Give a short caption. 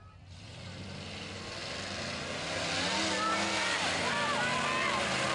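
Mud-drag trucks, a Chevy and a Ford Bronco, launching and running flat out through a mud pit.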